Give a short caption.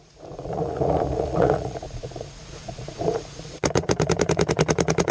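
Paintball marker firing rapid strings of shots, short strings first.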